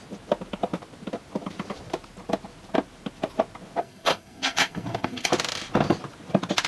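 Rapid small metallic clicks and ticks of a 4 mm L-shaped key turning in the side screw of a Krups Nespresso coffee maker's plastic housing. A few louder clicks and a knock come in the second half as the side panel is handled.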